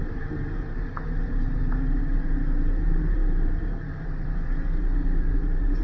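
Shuttle bus engine running and road noise heard from inside the cabin while driving: a steady low rumble with an engine drone that shifts slightly in pitch.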